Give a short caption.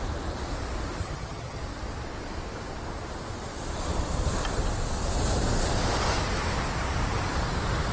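Ocean surf breaking and washing over rocks, with wind rumbling on the microphone.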